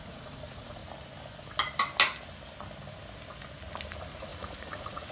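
Sliced shallots frying in oil in a nonstick pan, a steady light sizzle dotted with small crackles; the oil is only just hot. About one and a half seconds in come three sharp clinks.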